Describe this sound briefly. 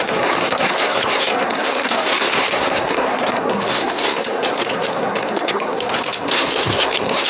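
Split bamboo strips crackling and clicking as they are worked into a woven basket, in quick irregular snaps, over a steady rushing background.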